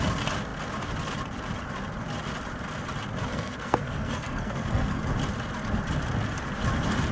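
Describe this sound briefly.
Heavy rain beating on window glass in gusting wind: a steady noise that swells and falls.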